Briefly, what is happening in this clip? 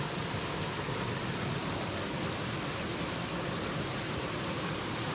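Water spilling over a weir, rushing steadily over the rocks.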